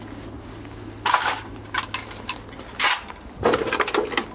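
Footsteps crunching and clinking on broken window glass scattered over the floor, a few uneven steps that come thicker about three and a half seconds in.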